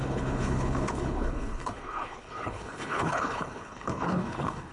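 Swapped-in VW 2.0 L common-rail TDI diesel idling steadily, then cutting off about one and a half seconds in. It is followed by a couple of sharp clicks and scattered knocks and rustling from handling inside the van.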